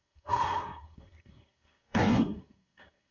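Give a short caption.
Box jumps onto a plyo box.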